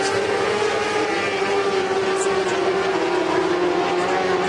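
Mini sprint cars racing on a dirt oval, several engines at high revs together in a steady, high-pitched drone.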